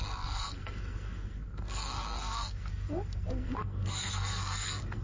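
Zebco spincast fishing reel being cranked in three short bursts, each under a second, its gears whirring as line is wound in.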